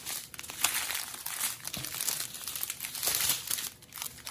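Clear plastic zip bags of diamond-painting drills and the plastic film over the canvas crinkling as they are handled, a string of irregular crackles.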